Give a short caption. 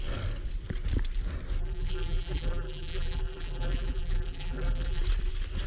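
Single-speed mountain bike riding over singletrack dirt: steady rumble of tyres and wind with constant small rattles and knocks from the bike over the rough trail.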